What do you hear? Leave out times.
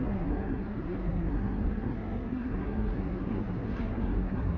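Inside an 81-740.1 Rusich metro train pulling out of a station into the tunnel: a steady low rumble of wheels on rail.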